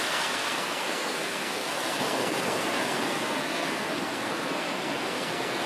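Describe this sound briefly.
Ocean surf.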